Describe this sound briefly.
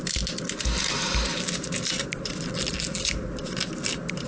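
Thin self-adhesive chrome mirror-finish foil and its backing paper crinkling and crackling as it is handled, an irregular run of sharp little clicks.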